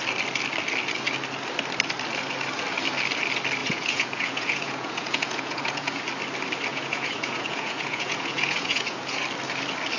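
A whisk scraping and clicking rapidly and steadily against a mixing bowl as curd and brown sugar are beaten together to dissolve the sugar.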